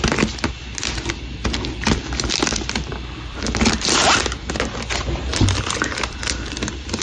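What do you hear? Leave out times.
Clear plastic packaging crinkling and rustling as a set of craft dies in their translucent sleeve is pulled out and handled.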